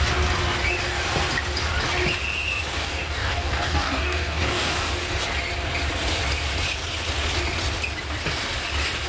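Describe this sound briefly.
Heavy coal train of loaded open wagons rolling slowly while being shunted by an ST43 (Electroputere 060-DA) diesel-electric locomotive. The wheels clack over rail joints and give short squeals over a steady low rumble.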